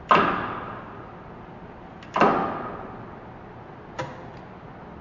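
Two sharp metallic knocks about two seconds apart, each ringing out for about a second, then a lighter click near the end, over a faint steady hum.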